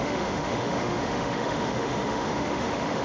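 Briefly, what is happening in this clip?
ČD class 754 'Brejlovec' diesel locomotive's six-cylinder ČKD engine idling steadily while standing at the head of a passenger train, with a steady high whine over a low hum.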